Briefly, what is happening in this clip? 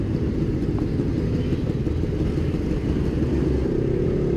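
Vespa PX150's two-stroke single-cylinder engine with a SIP Road 2.0 exhaust, heard from the saddle while riding.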